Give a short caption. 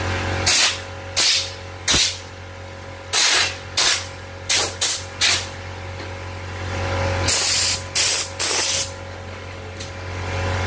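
Compressed-air blow gun firing short, loud blasts to blow dirt out of an opened embroidery machine's mechanism.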